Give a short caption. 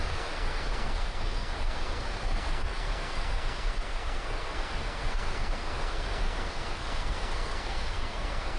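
Small waves breaking and washing up on a sandy beach: a steady rush of surf with a low rumble underneath.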